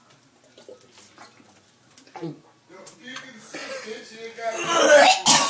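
A man coughing and hacking on a mouthful of dry ground cinnamon. A few small throat sounds lead into a harsh coughing fit that builds from about halfway and is loudest near the end.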